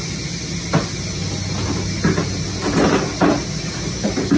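Several short knocks and clunks of kitchen handling, such as cupboard doors and cookware being moved, spread through the few seconds, over a steady low hum.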